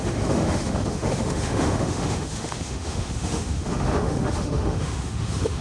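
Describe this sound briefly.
Lake water rushing and splashing along the hull of a Hunter Legend 37 sailboat under way, with wind buffeting the microphone as a loud low rumble.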